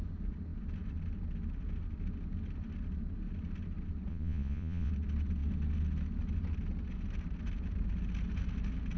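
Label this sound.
vehicle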